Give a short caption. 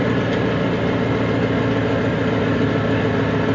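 Ford pickup truck's engine idling steadily.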